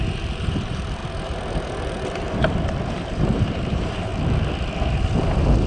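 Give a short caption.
Wind buffeting the microphone on a moving road bike, a gusting rumble that rises and falls over a steady rushing hiss of riding along a paved street.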